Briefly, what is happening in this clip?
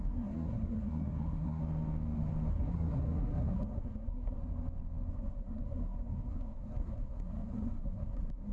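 Motorboat engine running steadily at speed, its pitch shifting slightly a couple of times, with water rushing past the hull.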